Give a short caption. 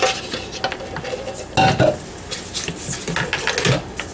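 Stainless steel hand flour sifter being worked: scattered metallic taps and clicks.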